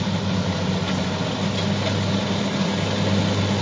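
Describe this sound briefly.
Kubota DC70 rice combine harvester at work: its diesel engine runs steadily under load, a constant hum with a dense mechanical rush from the cutting and threshing gear over it.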